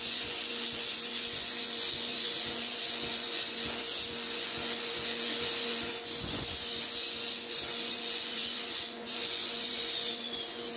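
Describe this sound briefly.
Power grinder running steadily, its disc working against a workpiece: a constant motor hum under a continuous high grinding hiss.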